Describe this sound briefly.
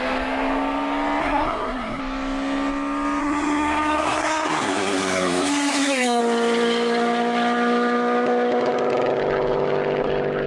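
Peugeot 208 rally car driven flat out past the camera. Its engine note climbs through the gears, dipping briefly at each upshift.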